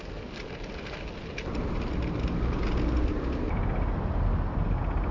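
Wind buffeting the microphone over road noise from a bicycle being ridden, a steady low rumble that grows louder about two seconds in, with a few light clicks in the first two seconds.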